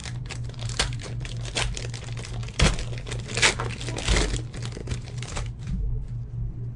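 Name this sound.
card pack wrapper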